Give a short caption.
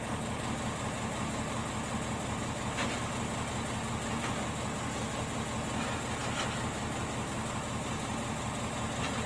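Steady drone of heavy diesel machinery, an excavator and a dump truck running at work, with a few faint knocks scattered through.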